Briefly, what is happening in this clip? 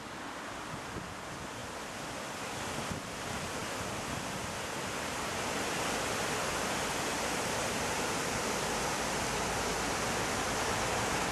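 Water cascading over the steps of a river weir.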